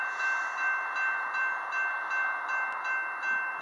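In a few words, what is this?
crossing bell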